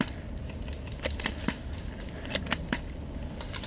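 Airsoft pistol firing about eight shots at uneven intervals: sharp pops of varying strength, the loudest near the start and about three seconds in.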